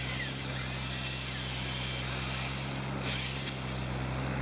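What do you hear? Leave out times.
Yanmar ViO mini hydraulic excavator's diesel engine running steadily under load.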